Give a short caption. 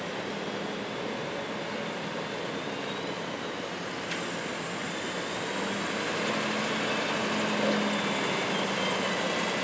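McCormick X8.760 tractor's diesel engine running steadily as it hauls a loaded Penta DB40 silage trailer, growing gradually louder as it approaches.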